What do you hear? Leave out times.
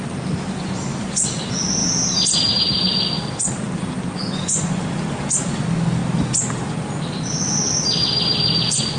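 Birdsong ambience.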